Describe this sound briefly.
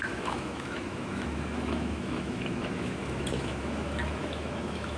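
Close-up chewing of tteokbokki, chewy Korean rice cakes in sauce, with wet mouth sounds and a few sharp clicks.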